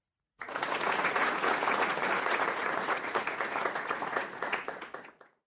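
Audience applauding, starting about half a second in, holding steady, then thinning out and stopping shortly before the end.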